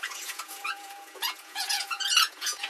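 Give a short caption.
Plastic casing of an LG split AC indoor unit creaking and squeaking, with irregular clicks and rubbing, as it is pushed and hooked onto its metal wall mounting plate with the pipe bundle being worked through the wall.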